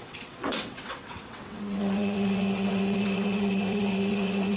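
Beko front-loading washing machine mid-wash with soapy towels: scattered knocks and sloshing in the drum, one louder knock about half a second in. About one and a half seconds in, the machine starts a steady hum with a high whine above it.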